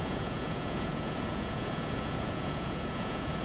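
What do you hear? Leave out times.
Helicopter in flight heard from inside its cabin: engine and rotor running steadily, with a thin high whine held over the noise.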